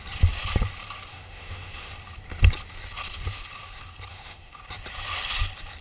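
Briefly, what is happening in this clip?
Skis carving down a steep mogul run.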